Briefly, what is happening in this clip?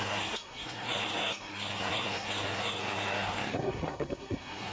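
A metal spoon clinking and scraping against small ceramic bowls over a steady background noise with a low hum.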